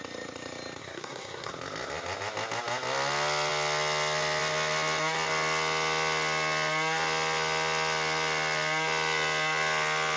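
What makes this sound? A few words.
chainsaw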